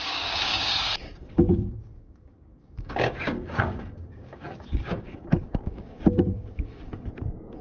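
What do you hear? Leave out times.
Angle grinder cutting a clay roof tile.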